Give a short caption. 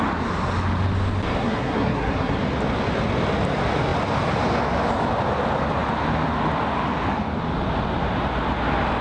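Road traffic at a roundabout: heavy lorries and cars passing close by, with the low drone of lorry diesel engines pulling round and steady tyre noise.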